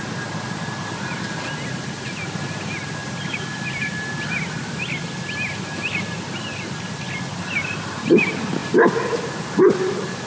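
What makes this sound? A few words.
dog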